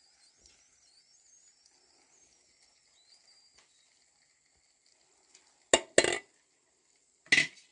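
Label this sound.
pouring oil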